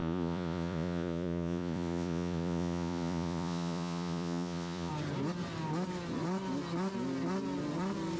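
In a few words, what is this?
motocross bike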